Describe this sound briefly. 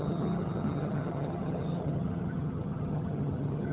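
Steady low engine hum, like a motor vehicle running at a distance, even in level and pitch throughout.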